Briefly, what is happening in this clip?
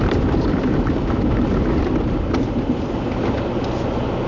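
Jeep driving slowly along a rough dirt trail: a steady low engine hum and tyre rumble.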